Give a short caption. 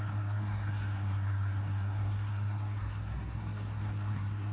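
Diesel engines of a crawler bulldozer and dump trucks running steadily.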